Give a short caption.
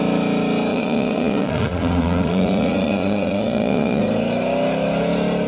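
ZAZ-968M Zaporozhets's air-cooled V4 engine (MeMZ-968) revving hard under load, the revs rising and falling again and again as the car ploughs through deep mud and climbs a dirt bank.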